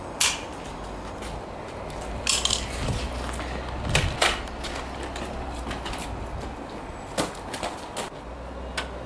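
Toy foam-dart blasters being primed and fired: about eight sharp plastic clacks at irregular intervals, over a low steady rumble.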